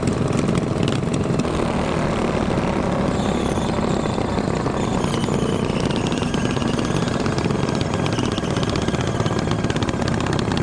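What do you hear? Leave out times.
Small mini bike engines running steadily while riding, their note shifting now and then.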